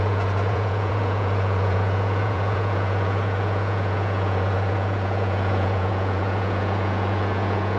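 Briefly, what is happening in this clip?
Landini Legend 130 tractor's six-cylinder diesel engine running steadily at constant speed while the tractor works loose tilled ground, with a deep, even hum and no change in pitch.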